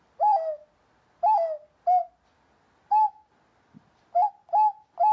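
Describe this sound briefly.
Whistled bird-call notes imitating birdsong. A long held note opens it.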